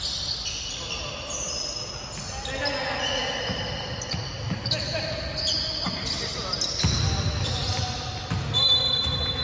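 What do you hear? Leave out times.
Basketball being dribbled and bouncing on a hardwood court, a run of low thumps throughout, with players' voices carrying in a large hall.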